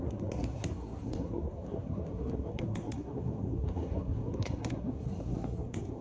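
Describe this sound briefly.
Wood campfire crackling: irregular sharp pops and snaps over a steady low rush.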